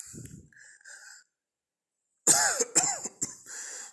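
A man coughing in a voice message: small throat sounds early, then two or three loud coughs about two and a half seconds in.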